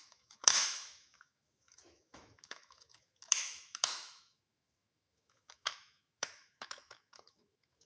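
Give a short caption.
Resin scale model of a Honda Civic Type R cracking and crunching under a bare foot on concrete, in irregular sharp snaps and crunches as the body and roof give way.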